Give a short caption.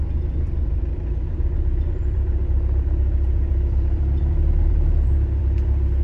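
Bus engine and running gear heard from inside the passenger saloon.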